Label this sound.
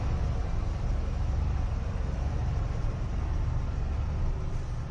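truck engine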